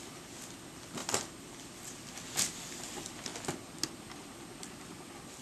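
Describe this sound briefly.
An empty dog food bag crinkling and crackling as a dog roots around inside it with his head.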